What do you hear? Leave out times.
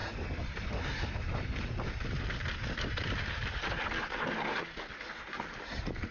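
Downhill mountain bike ridden fast over a dry dirt and gravel trail: steady wind rush on the microphone, with tyre noise and constant small knocks and rattles from the bike over the rough ground.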